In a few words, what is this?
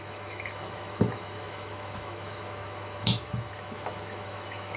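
bath plug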